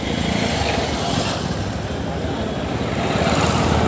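Street traffic: vehicle engines running with steady road noise.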